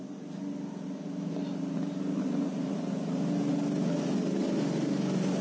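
A steady engine-like hum that grows gradually louder.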